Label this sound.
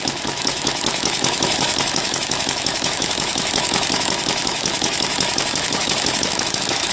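model engine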